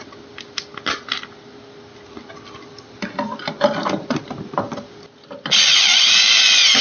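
Light clicks and knocks of hard 3D-printed plastic parts being handled, then a cordless drill runs loudly for about two seconds near the end, its whine shifting in pitch.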